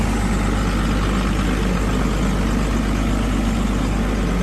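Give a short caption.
Diesel engine of a wheeled asphalt paver idling steadily, freshly started after sitting and left to run for a while.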